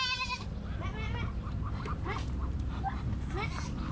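Goat bleating: a loud, wavering bleat at the start, then a second, weaker bleat about a second in.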